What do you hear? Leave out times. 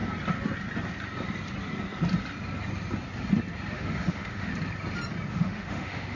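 Vintage wooden-bodied railway passenger carriages rolling past as a steam train pulls out: a steady low rumble of wheels on rail with irregular knocks and clunks over the rail joints.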